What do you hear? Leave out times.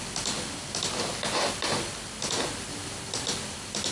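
Computer mouse clicking at irregular intervals, some clicks in quick pairs, as sketch elements are selected one by one.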